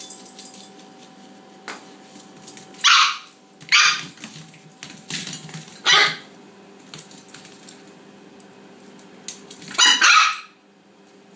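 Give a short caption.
Toy Australian Shepherd puppy giving sharp, high-pitched play barks at a rawhide bone.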